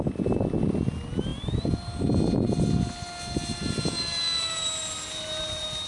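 Small RC jet's 55 mm six-blade electric ducted fan, driven by a brushless outrunner, whining as it flies overhead. Its pitch rises sharply about one and a half seconds in as the throttle opens, then holds high and sags slowly. A low gusty rumble of wind on the microphone is loudest in the first three seconds.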